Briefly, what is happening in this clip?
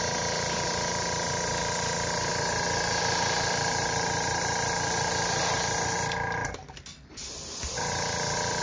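Iwata gravity-feed airbrush spraying paint.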